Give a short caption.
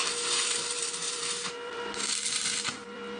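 A few metal clinks and clicks.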